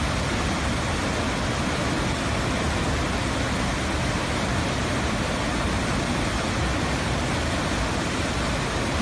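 Large waterfall rushing steadily, its water pouring over rock ledges into a gorge.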